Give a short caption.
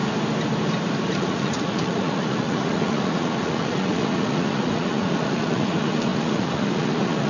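Steady engine drone and tyre-on-road noise inside a truck cab cruising at highway speed, with a constant low hum throughout.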